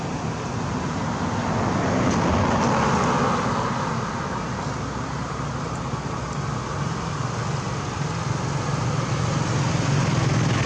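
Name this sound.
traffic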